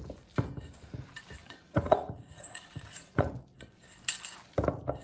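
Hands mixing raw ground beef and egg yolks in a stainless steel mixing bowl: irregular knocks and clinks as the hands and meat hit the metal bowl, with a soft wet churning between them.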